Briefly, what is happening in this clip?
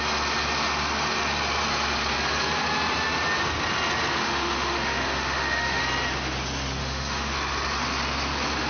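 Loaded Sinotruk HOWO dump truck's diesel engine running steadily as the truck drives away.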